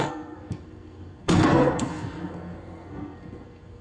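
Clamshell heat press opened at the end of a press: a click as the handle unlatches, then a louder metallic clunk about one and a half seconds in as the upper platen swings up, ringing briefly before it fades.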